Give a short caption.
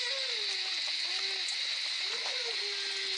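A steady high hiss.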